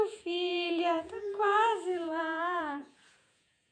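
A small child's high-pitched voice in long, drawn-out sung vowels, stopping about three seconds in.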